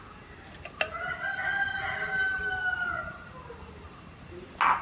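A rooster crowing once in the background: one long call of about two and a half seconds. Near the end come two sharp knocks close together, louder than the crow.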